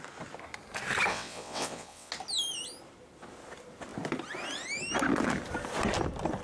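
A door squeaking on its hinges: short falling squeals about two and a half seconds in and a rising squeal about four and a half seconds in, followed by a few sharp knocks and thuds.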